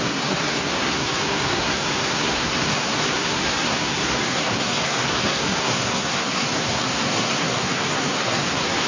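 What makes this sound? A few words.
stream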